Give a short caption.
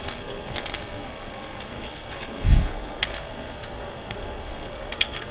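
Computer keyboard being typed on: a few scattered keystrokes with pauses between them, over a steady faint hum.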